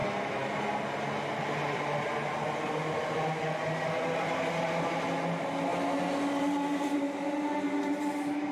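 A Greater Anglia electric multiple unit running past the platform and away, with steady wheel-on-rail noise and an electric whine that steps up in pitch about halfway through. The sound eases slightly near the end as the last carriage goes by.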